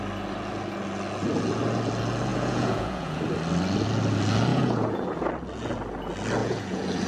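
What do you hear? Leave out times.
Land Rover Discovery 1's V8 engine pulling the truck through a shallow river crossing, with water splashing around the wheels.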